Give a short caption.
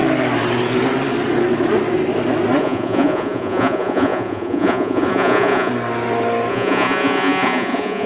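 Formula One racing car engines running and revving, several at once, their pitch rising and falling.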